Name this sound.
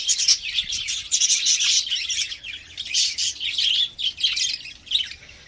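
budgie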